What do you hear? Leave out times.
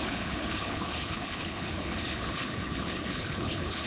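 BR Standard Class 7 steam locomotive 70000 Britannia and its coaches moving slowly past along the platform. The sound is a steady mix of running gear and wheels on the rails, with faint wheel squeal and hissing steam.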